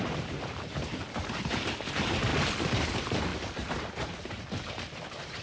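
Tail of a quarry blast: rock and debris falling back down in a dense clatter of impacts over a fading rumble. The clatter swells again about two seconds in, then dies away near the end.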